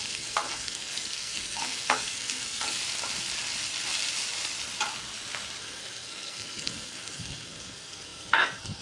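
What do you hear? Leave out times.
Chopped vegetables sizzling in oil in a non-stick wok while a steel spatula stirs and tosses them.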